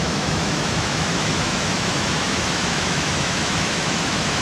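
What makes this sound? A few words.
creek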